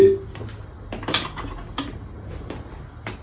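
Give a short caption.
Kitchen items being handled and set down.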